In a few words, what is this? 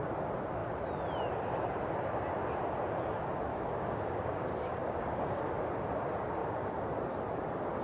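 sea waves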